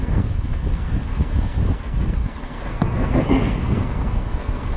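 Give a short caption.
Wind buffeting the camera microphone over the rumble of mountain bike tyres on a dirt road, with frequent small rattles and knocks as the bike runs over bumps.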